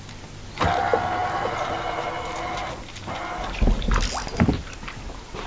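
Fishing reel's spool whirring for about two seconds as a lure is cast, followed by a few low knocks and a brief splash-like hiss.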